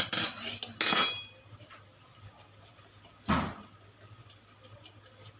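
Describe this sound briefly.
Metal parts clinking and clattering as a pulley is handled and fitted onto a washing machine's wash motor shaft. There are a few light clicks.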